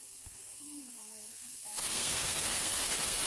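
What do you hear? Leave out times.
Pressure cooker whistling.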